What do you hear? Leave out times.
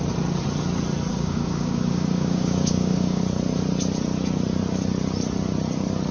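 A motor vehicle passing.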